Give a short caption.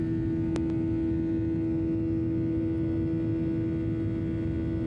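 Airliner jet engines running at high thrust during the climb just after takeoff, heard from inside the cabin: a loud, steady drone with a strong steady hum and several fainter tones above a low rumble.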